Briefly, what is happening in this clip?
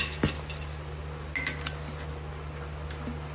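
Liquid-nitrogen-chilled steel bearing race clinking and tapping against metal as it is lifted from the bath and set into the wheel hub bore: a few light metallic clinks.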